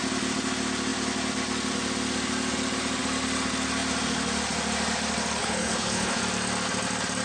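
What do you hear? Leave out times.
1965 Lawn Boy model 5233 mower's two-stroke engine, freshly rebuilt with a new piston, cylinder and crank, running steadily.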